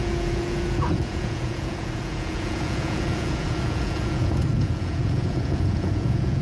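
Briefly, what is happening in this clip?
Single-engine propeller plane's engine and propeller heard from inside the cockpit, a steady drone at low power during the landing.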